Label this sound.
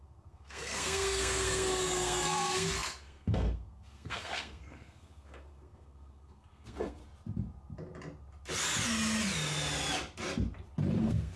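power tool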